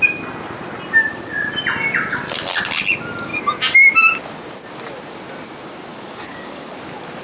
Saint Arnaud, Nový Zéland - birds st.arnaud NZ
Saint Arnaud, New Zealand, 19 March